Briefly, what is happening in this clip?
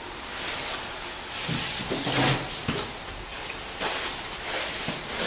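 Wooden knocks and light scraping as a squared timber is handled and turned over on a workbench.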